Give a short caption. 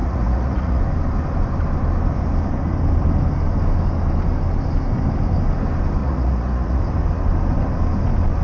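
Car driving along an asphalt road, heard from inside the cabin: a loud, steady low rumble of engine and tyre noise.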